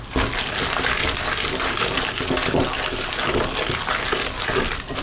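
A hand kneading and squeezing a raw minced-pork and egg mixture in a ceramic bowl, working it to a sticky texture: faint, irregular wet squishing.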